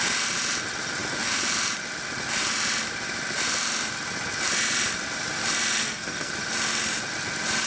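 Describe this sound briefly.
1x30 belt sander running a coarse conditioning belt, with a steel awl blade held against it. There is a steady motor-and-belt whine.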